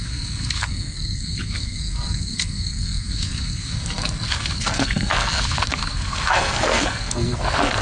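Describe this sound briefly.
A few sharp knocks as a bundle of bamboo fishing rods is gathered up.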